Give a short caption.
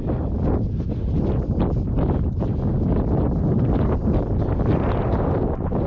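Wind buffeting the microphone in a steady low rumble. Scattered short scuffs and scrapes come from hands and climbing shoes moving on rock.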